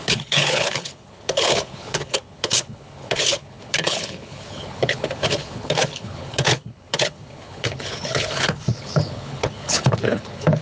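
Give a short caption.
Hand scraping and knocking in the plastic tub of a steam wax melter, working the slumgum (wax residue) on the mesh sieve at the bottom: a run of irregular sharp knocks and clicks with scraping between them.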